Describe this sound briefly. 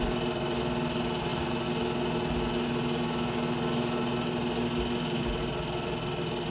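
Steady mechanical hum and whir of a running film projector, several fixed tones over a hiss.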